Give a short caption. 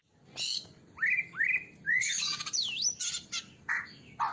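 White-rumped shama (murai batu) singing in its sharp, energetic 'fighting' style.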